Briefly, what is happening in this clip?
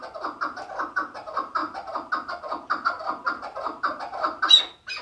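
Chukar partridge calling in the 'hıngırmacı' style.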